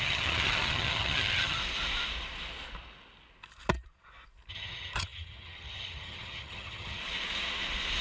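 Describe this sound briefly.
Skis sliding and scraping fast over wet spring snow, with wind buffeting the helmet camera's microphone.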